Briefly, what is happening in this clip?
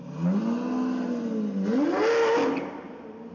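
Lamborghini Murcielago V12 idling with a few short throttle blips.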